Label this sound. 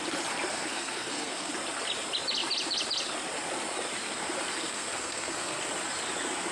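ambient noise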